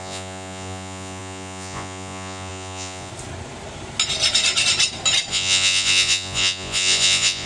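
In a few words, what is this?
knife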